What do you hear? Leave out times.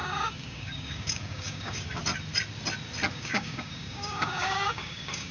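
A fish being cut on a boti, a curved blade fixed upright on a base: scattered clicks and scrapes as flesh and bone are worked against the blade. Poultry calls a few times in the background.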